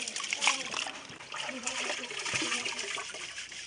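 Hands washing rice in a plastic basin of water: grains scooped up and stirred, with irregular splashing and water trickling back into the basin.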